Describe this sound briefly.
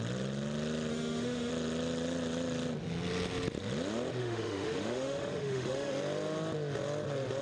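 Demolition derby car's engine blaring through short open exhaust stacks that stick up through the hood.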